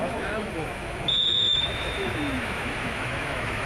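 Referee's whistle: one short blast about a second in, signalling that the free kick may be taken, over distant voices of players and spectators. A single dull thump near the end.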